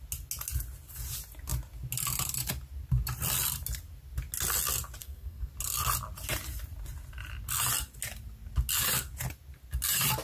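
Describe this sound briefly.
Adhesive tape runner drawn across paper in about a dozen short strokes, its roller and gears turning with each pass as it lays adhesive on the planner page.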